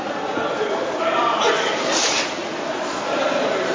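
People's voices calling out in a large hall, with a short, sharp rush of noise about two seconds in.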